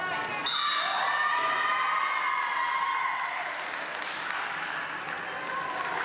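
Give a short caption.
Players shouting and calling out during a dodgeball game, with dodgeballs thudding and bouncing on a wooden sports-hall floor now and then, all echoing in a large hall.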